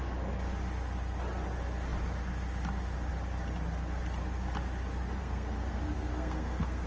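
Steady low hum with constant background noise, and a few faint clicks.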